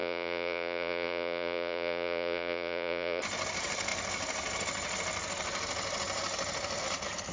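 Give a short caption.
Motor-driven meat grinder running steadily while it grinds whole fish, flesh and bone pressed out through the grinder plate.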